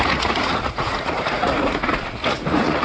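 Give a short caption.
Mountain bike descending a rough gravel and dirt trail at speed: wind rushing over the camera microphone, with tyres crunching over loose stones and a constant rattle and clatter from the bike over bumps.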